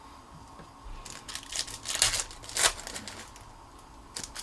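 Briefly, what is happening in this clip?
Foil trading-card packs being torn open and crinkled, one after another.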